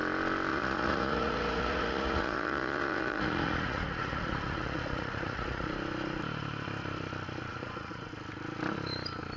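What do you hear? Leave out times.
Honda Dream 100cc motorcycle's single-cylinder four-stroke engine running under way, speeding up and easing off several times, with wind and road rattle on the camera.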